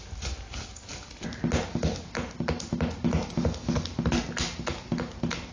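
Metal spoon stirring a thick paste of milk powder, condensed milk and curd in an enamel bowl. Soft scraping at first, then from about a second in, rhythmic clinks of the spoon against the bowl, about four a second.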